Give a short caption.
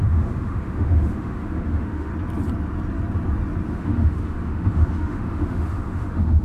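Steady low road and engine rumble of a car driving at highway speed, heard from inside the cabin.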